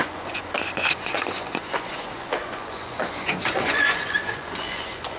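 Front door being unlocked with a key and opened, with footsteps: a run of sharp clicks and knocks from key, latch and steps, with brief squeaks about half a second in and again about three and a half seconds in.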